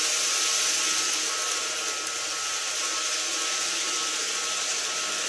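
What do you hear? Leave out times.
Model electric trains running on the layout track: a steady rolling hiss of wheels on rail with a faint motor whine, slowly fading. A few sharp clicks sound over it.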